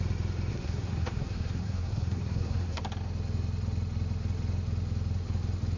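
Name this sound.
motorcycle engine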